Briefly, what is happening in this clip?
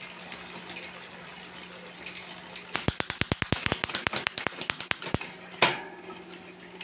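Bicycle drivetrain with an Ltwoo AX 13-speed rear derailleur: the chain runs over a spinning cassette as the derailleur shifts it from cog to cog.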